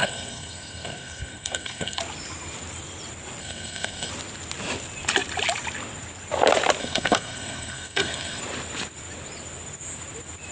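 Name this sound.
insects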